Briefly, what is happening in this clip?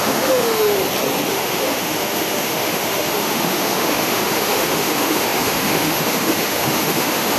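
Shallow rocky river rushing steadily over stones and small rapids, a continuous, even noise of running water.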